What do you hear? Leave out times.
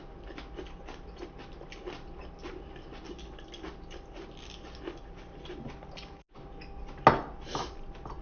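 Close-miked eating: chewing and biting of food, with chopsticks clicking against plates and a stoneware pot, over a faint steady hum.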